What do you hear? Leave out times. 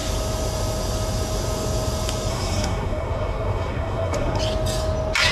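Light metal clicks and clinks from a steel intake pipe being handled and repositioned on a metal welding bench between TIG tacks.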